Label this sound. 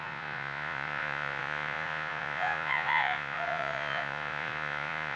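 rooster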